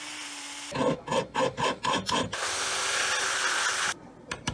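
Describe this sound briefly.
Hand and power tools working brass and steel in a string of short cuts.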